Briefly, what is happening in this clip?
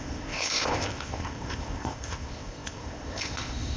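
Scattered light clicks and rustling from a plastic retractable dog leash handle being handled by a toddler, a few sharper clicks among them.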